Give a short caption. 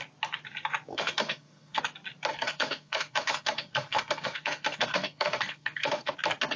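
Typing on a keyboard.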